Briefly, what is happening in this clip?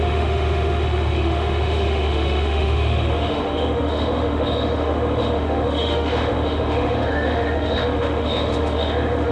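John Deere 4020 tractor engine running, heard from inside its cab.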